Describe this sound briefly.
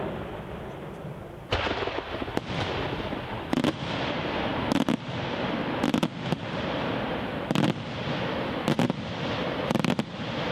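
Daytime aerial fireworks: shell bursts and salutes banging in rapid succession over continuous crackling.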